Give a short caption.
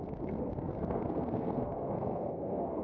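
Wind rushing over a helmet-mounted camera's microphone while riding a horse at a canter, with its hoofbeats and tack sounds faint underneath.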